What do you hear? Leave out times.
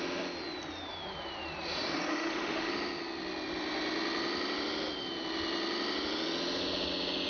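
Radio-controlled model Volvo tipper truck driving through sand: its electric drive motor and gearing whine, wavering and gliding up and down in pitch with the throttle.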